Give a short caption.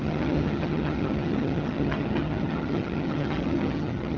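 Passenger train running along a heritage railway line: a steady rumble of carriage wheels on the track, with clicking over the rail joints and a few sharper knocks.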